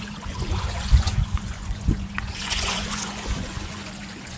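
Small sea waves lapping and washing against shoreline rocks, with a stronger wash about three seconds in, over a low rumble.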